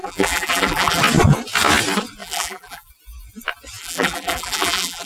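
Pages of a paper model-kit instruction booklet being turned and handled: a run of soft, irregular rustles with a sharp tap about two and a half seconds in, a short quiet gap, then fainter rustling.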